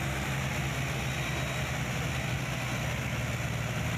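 Diesel engines of several farm tractors hitched in a line, running steadily under load as they haul a heavily loaded trailer through mud.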